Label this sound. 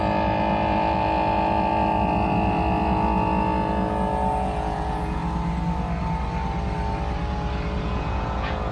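air compressor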